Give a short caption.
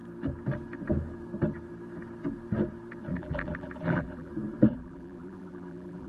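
Boat's motor humming steadily.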